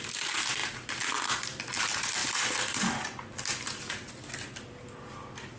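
Crinkling of a Pokémon card booster pack's wrapper being opened, in a run of rustling bursts that stops about four seconds in.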